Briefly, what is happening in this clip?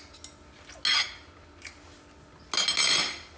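Metal fork scraping and clinking against a plate of rice in a handful of separate strokes.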